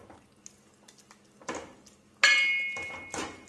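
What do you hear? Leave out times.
Metal ladle stirring thick chickpea curry in a metal pot: wet scraping and knocks against the pot.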